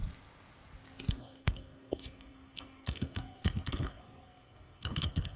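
Typing on a computer keyboard: a few scattered keystrokes, then two quick runs of key presses in the second half.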